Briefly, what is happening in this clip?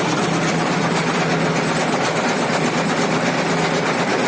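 Komatsu excavator's diesel engine running with a steady hum.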